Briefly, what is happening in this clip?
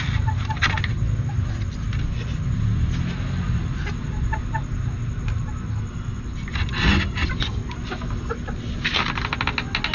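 Chickens clucking in a coop over a low steady rumble.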